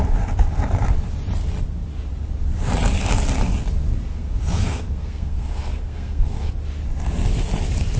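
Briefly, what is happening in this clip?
Fingers and fingernails scratching, rubbing and parting long hair at the scalp: an irregular string of crackly rustling strokes.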